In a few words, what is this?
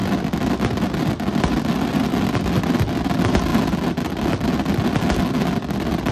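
fireworks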